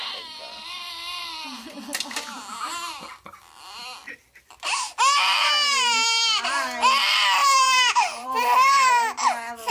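Newborn baby crying from the pain of a vaccine injection just given in the leg: soft, broken fussing at first, a short pause near the middle, then loud, long wails from about halfway through.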